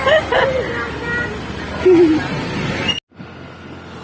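High-pitched voices calling out over road and vehicle noise, cut off abruptly about three seconds in, then a quieter steady road-noise background.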